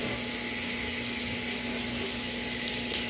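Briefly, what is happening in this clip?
Water running steadily from a tap into a sink, with a few light knocks.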